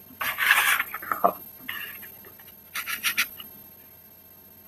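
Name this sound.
rubbing noise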